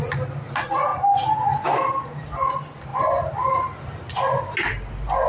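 Metal spoon clinking and scraping against a ceramic bowl while eating, with sharp clicks every second or so. Short pitched calls come and go throughout, over a low steady hum.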